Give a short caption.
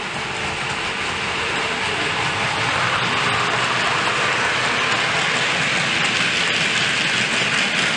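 OO gauge model goods train running past, its wheels and motor making a continuous rattling running noise on the track.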